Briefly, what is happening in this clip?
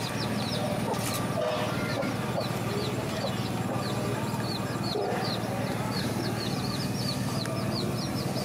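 Chickens clucking now and then.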